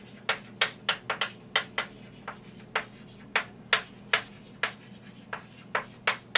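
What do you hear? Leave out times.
Chalk writing on a chalkboard: a quick, irregular series of short taps and scrapes as each letter is stroked out, in bursts with brief pauses between words.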